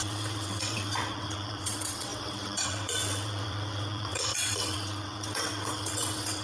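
Spoons and forks clinking against ceramic plates as people eat, in scattered light clinks about once or twice a second, over a steady low hum.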